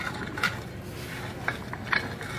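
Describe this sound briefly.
Irregular metal clicks and scraping as a donkey pump's pulley wheel is turned by hand to work the crank set (piston) out of its cylinder.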